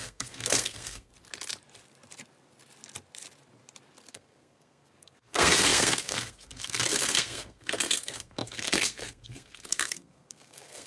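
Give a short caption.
Slime being squeezed and pressed by hand, some of it studded with foam beads, giving crackling, crunching squishes.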